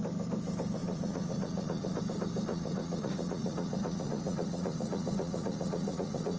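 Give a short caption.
Märklin 4161 twin-cylinder toy steam engine running steadily, its pistons and flywheel making a fast, even clatter over a steady hiss.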